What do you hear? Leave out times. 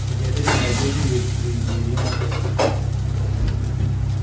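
Steak sizzling in a frying pan.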